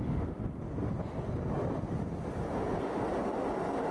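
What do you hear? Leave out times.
An R68A subway train enters the underground station.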